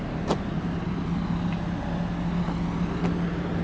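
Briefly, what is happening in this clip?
A motor vehicle's engine running at a steady low hum nearby.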